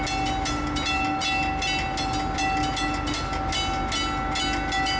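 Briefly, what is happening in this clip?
Level-crossing warning bell ringing with rapid, evenly repeated strokes as the half-barriers lower for an approaching train.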